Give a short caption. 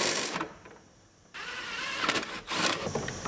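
Cordless impact driver running bolts in, in short rattling bursts broken by two abrupt silent gaps.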